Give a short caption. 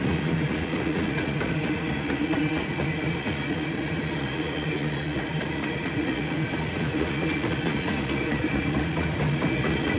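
Freight train of CSX coal cars rolling past: a steady, loud rumble and clatter of steel wheels over the rail, with a few steady ringing tones over it.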